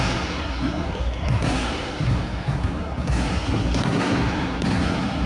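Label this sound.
ball bounce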